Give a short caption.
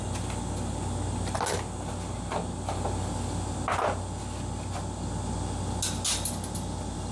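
Hatching eggs and plastic egg trays being handled: irregular light clicks and taps of eggshells against plastic, some in quick clusters, over a low steady hum.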